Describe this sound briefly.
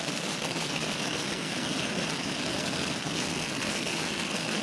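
Steady rush of wind over the microphone of a handlebar-mounted camera on a road bicycle riding at speed, unbroken throughout.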